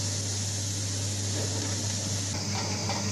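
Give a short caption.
Egg washing machine running: a steady deep electric hum from its drive and pump, with a continuous hiss of water spraying over the rollers.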